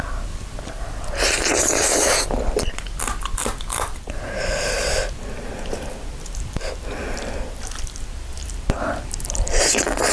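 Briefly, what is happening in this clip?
Close-miked eating sounds of a handful of palak paneer and rice being eaten by hand: wet chewing and mouth clicks, with several louder crunchy bites spaced through.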